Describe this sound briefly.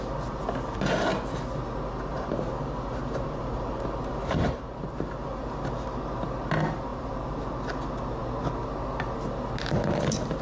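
Plastic solar post light cap and panel being handled and set down on a tile floor.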